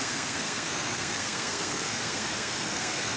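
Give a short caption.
Hill river in flood after heavy rain, rushing over a rocky drop and through boulders: a steady, loud, unbroken rush of water.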